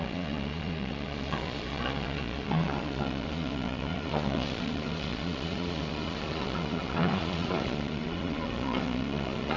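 Kobelco hydraulic excavator's diesel engine running steadily under load while its bucket pushes against an old oil palm trunk, with scattered sharp knocks.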